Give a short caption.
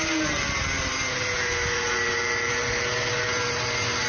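Angle grinder with a cutting disc switched on and cutting through the steel shell of an AC compressor: a loud steady whine over a grinding hiss.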